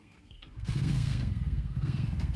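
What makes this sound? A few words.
motorcycle engine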